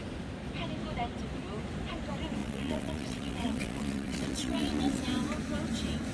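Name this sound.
train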